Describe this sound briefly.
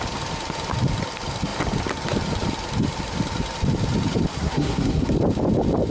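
Subaru Legacy Touring Wagon 2.0GT's EJ20 turbocharged flat-four engine idling, heard at the open engine bay, with a steady low rumble and a faint constant high tone above it.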